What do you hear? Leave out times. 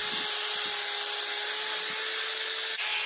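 A corded drill spinning an abrasive nylon brush wheel against a pine frame, scouring out the soft grain to give it texture: a scratchy brushing noise over a steady motor whine.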